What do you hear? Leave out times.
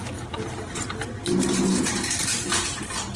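Rustling and light knocks of things being handled and packed into a fabric backpack over a steady low hum.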